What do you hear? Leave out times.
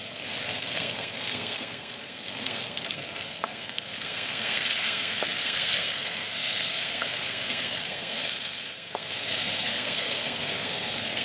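Chopped onion and garlic sizzling in hot oil in a steel kadai as they are sautéed and stirred with a wooden spatula.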